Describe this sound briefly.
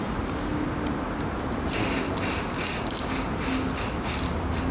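Aerosol spray paint can hissing as it is sprayed in bursts.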